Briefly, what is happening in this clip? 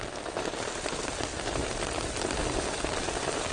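Heavy rain falling steadily on a tent and its tarp, an even hiss of drops.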